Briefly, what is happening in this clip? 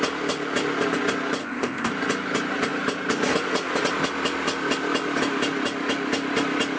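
2005 Genuine Stella 150's single-cylinder two-stroke engine idling through a freshly fitted Polini exhaust, with a steady, even pulse.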